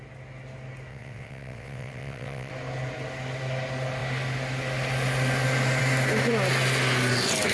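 A car on the road approaching, growing steadily louder, and passing close by just before the end, where its sound drops off sharply.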